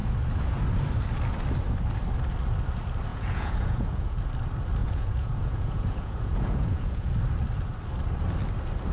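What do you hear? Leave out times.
Steady low rumble of wind buffeting the microphone while riding.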